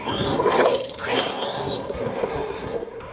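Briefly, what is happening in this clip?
Arrma Big Rock RC monster truck's electric motor whining, rising and falling in pitch with the throttle in several bursts, with its tyres scrubbing on concrete.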